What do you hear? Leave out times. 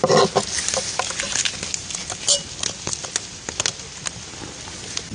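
Cooking handling noises.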